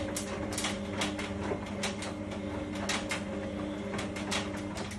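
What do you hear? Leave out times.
Drum of an Indesit washer dryer turning on its motor.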